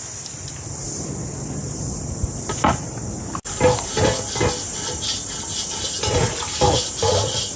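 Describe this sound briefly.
Cooking utensils handled during food preparation.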